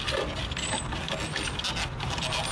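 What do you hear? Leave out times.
Handling noise of an LED corn bulb being fitted by gloved hands into a wall-pack light's E39 mogul socket.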